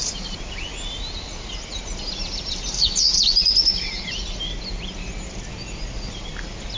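Wild birds chirping and calling over a faint outdoor background, busiest about three seconds in. The sound starts after a brief moment of dead silence.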